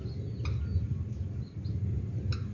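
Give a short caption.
Outdoor field ambience.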